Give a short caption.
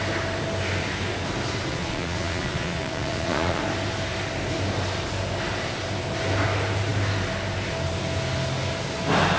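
Meyn automatic poultry evisceration line running: a steady machine din with a constant whine and a low hum. Occasional short metallic knocks.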